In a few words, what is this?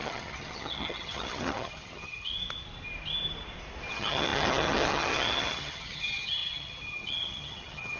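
waves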